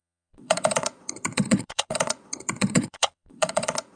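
Computer keyboard typing: quick runs of key clicks with short pauses between them, starting about half a second in.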